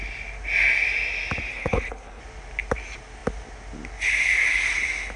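A boy breathing through his nose with his fist pressed against his mouth: two long breaths, with a few small clicks between them.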